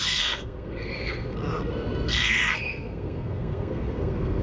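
A toddler's short, breathy, high-pitched squeals, a few times, the loudest about two and a half seconds in, over a steady low rush of water.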